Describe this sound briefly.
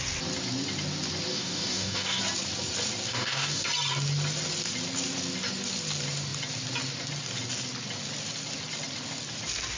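Shishito peppers sizzling in oil on a very hot Blackstone flat-top griddle.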